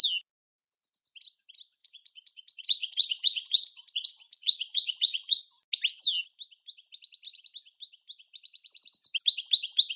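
European goldfinch singing: a fast twittering run of short high notes, with a few down-slurred notes and a short buzzy note near the end.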